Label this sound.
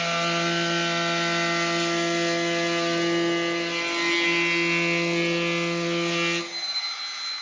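router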